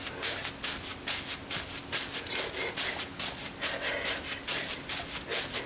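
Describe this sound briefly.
A person doing jumping jacks: a quick, even run of soft landings and clothing scuffs, with panting breaths and a faint steady hum behind.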